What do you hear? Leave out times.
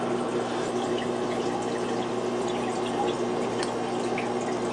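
Aquarium filter running: a steady trickle and drip of water falling back into the tank, over a steady low hum.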